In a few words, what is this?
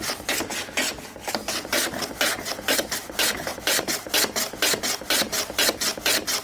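hand plane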